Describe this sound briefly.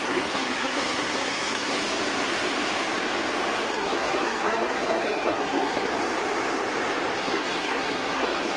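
Harrier GR9A's Rolls-Royce Pegasus vectored-thrust turbofan running at high power in the jetborne hover: a steady, loud jet noise with a whine that slowly wavers and drifts in pitch as the aircraft turns.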